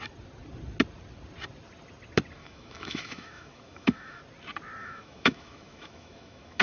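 A sharpened bamboo pole jabbed down into hard, dry earth, digging open a burrow: six sharp thuds about every second and a half, with lighter knocks between.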